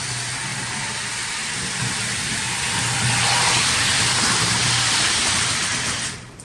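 HO-scale model train rolling along the track, a steady rushing rumble of wheels on rails and motor hum. It grows louder about three seconds in as a string of freight wagons runs close past, then falls away sharply near the end.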